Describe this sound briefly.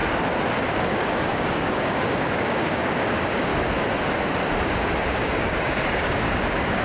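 Ocean surf: shallow waves washing up over the sand, making a steady, even rushing noise.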